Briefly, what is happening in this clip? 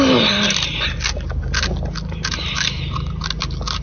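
Close-up chewing of a cheese curl snack: a rapid run of sharp crunches and crackles.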